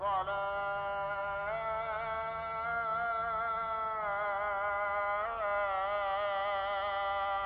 El Maarad, Tarablus, Libanon - muezzin echo at niemeyer fair ground tripoli
Muezzin echoing over the field of Tripoli International Fair designed by legendary Brazilian architect Oscar Niemeyer in 1963.